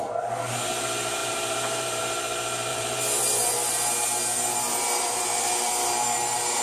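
Table saw running and ripping a piece of plywood: a steady motor and blade hum under the hiss of the cut, which grows brighter about three seconds in as the board is pushed through the blade.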